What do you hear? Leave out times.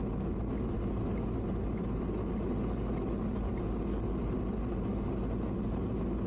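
A motor vehicle's engine and road noise, running steadily with a deep rumble and no change in speed.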